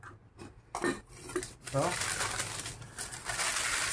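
Sheet of baking paper rustling and crinkling as it is lifted from the table, starting about two seconds in. A sharp tap comes about a second in.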